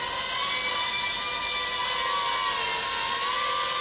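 Sky Viper M550 nano quadcopter's motors and propellers whirring in a hover, a steady high whine whose pitch dips and rises slightly a little past the middle.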